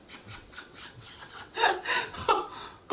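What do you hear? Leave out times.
Two men laughing.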